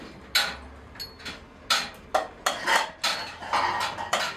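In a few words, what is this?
clatter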